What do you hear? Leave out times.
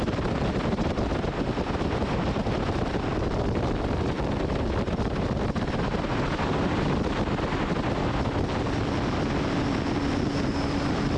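Wind rushing over the microphone of a Nitro bass boat running at speed on its Mercury outboard, with the engine's hum and water noise underneath. The engine's tone comes up a little a few times.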